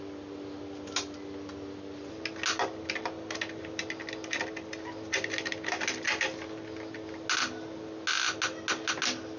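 Hard plastic clicks and knocks as an HP LaserJet transfer belt assembly is slid into the printer and pushed home. They come in irregular clusters from about two seconds in, over a faint steady hum.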